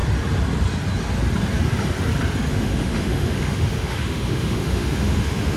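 Street traffic ambience: motor scooters and cars riding past, heard as a steady low rumble with no single standout event.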